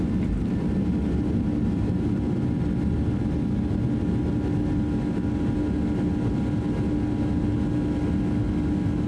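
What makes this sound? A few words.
jet airliner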